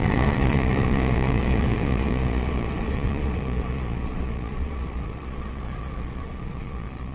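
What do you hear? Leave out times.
Freight train hauled by an R-series diesel-electric locomotive, with five loaded open wagons and a caboose, rolling through a station.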